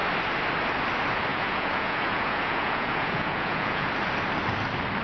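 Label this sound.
applause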